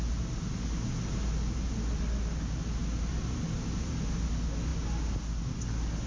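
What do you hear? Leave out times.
Steady, loud background noise of a large indoor gym: a constant low rumble and hum under an even hiss, with indistinct voices.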